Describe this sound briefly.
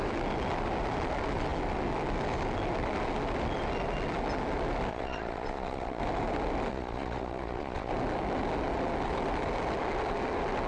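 Vintage New York City subway cars of the Holiday train running through a tunnel: a loud, steady noise of wheels on rails and the moving car, unbroken throughout.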